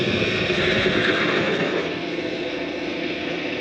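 MTD riding mower engine running with its fuel turned off, burning the last fuel in the carburetor. The sound eases off about two seconds in while a steady mechanical run carries on.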